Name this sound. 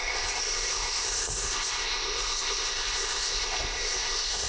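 RC car motor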